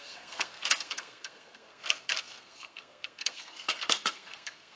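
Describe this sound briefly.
Bonzini foosball table in play: irregular sharp clacks of the ball being struck by the rod figures and bouncing off the table.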